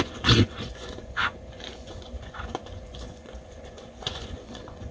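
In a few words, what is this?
footsteps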